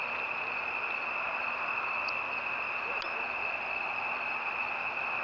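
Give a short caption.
Steady, high-pitched night chorus of crickets over an even hiss.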